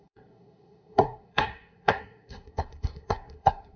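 Kitchen knife dicing onion on a wooden cutting board: sharp, regular chops about three a second, starting about a second in.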